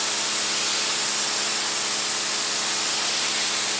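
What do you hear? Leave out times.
Pressure washer running: the pump motor hums a steady tone under the hiss of the water jet spraying a seatbelt strap on concrete.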